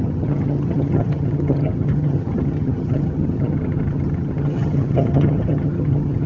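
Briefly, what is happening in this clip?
Vehicle driving slowly along a muddy dirt field road, its engine running steadily at low revs with a low hum and light road and tyre noise.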